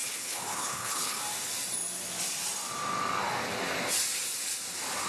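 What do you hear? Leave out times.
A loud, steady hiss.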